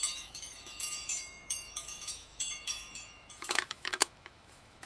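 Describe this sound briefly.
A string of sharp, irregular clicks and clinks, some ringing briefly, over a faint hiss.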